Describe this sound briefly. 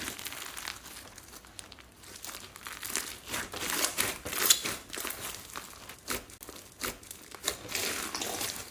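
Pink clear slime packed with small beads and sequins being squeezed, stretched and folded by hand, giving a dense run of crackling, popping clicks and squishes.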